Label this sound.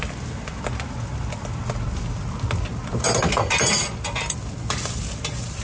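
griddle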